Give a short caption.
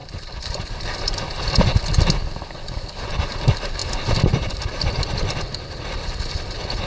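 Downhill mountain bike ridden fast over a rough trail of rocks and roots: tyres rumbling on dirt.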